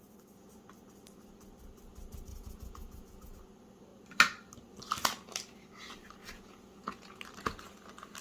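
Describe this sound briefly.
A thin clear plastic sheet crinkling and crackling irregularly as it is pressed onto a Bible page and peeled off, during a watercolour-transfer ('smushing') step.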